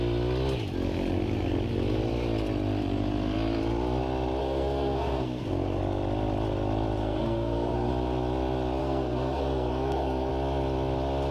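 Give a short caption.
Yamaha XTZ 125's single-cylinder four-stroke engine with a Wacs aftermarket exhaust, heard from the rider's seat as the bike is ridden along a dirt trail. The engine note rises and falls over and over as the throttle opens and closes, with several brief dips.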